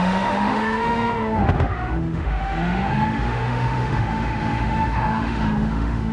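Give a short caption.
Drift car engine revving hard, its pitch climbing and dropping again and again as it is worked on and off the throttle through the slides. The tyres squeal almost without break over it, heard from inside the car.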